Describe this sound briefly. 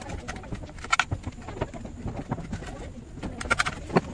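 A sharp hand knife cutting and paring a thin strip of wood held against a wooden stump: scattered crisp cuts and taps.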